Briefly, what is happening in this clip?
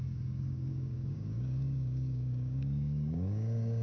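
Motorcycle engine pulling steadily while riding.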